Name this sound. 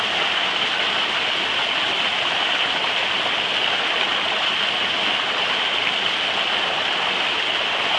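water slide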